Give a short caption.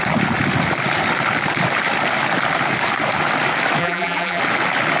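Fountain water jets coming on and arcing into a shallow pool, splashing down in a steady, even hiss of falling water.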